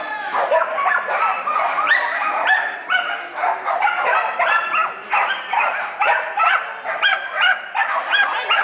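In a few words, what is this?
dog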